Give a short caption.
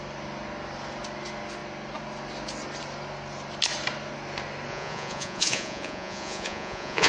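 Kitchen knife slicing the hard green skin off a kabocha squash: a few short, sharp scraping cuts, over a steady low hum.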